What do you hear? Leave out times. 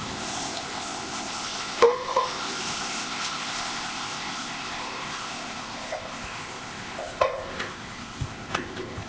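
Steady sizzle of food frying in hot fat, over a steady hum. A spoon and a can clink against a saucepan now and then as canned sweet peas go in and are stirred.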